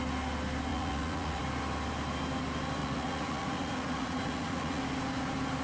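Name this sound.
crane engine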